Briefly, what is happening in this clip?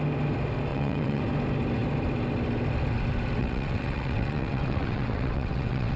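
Diesel tractor engine running steadily.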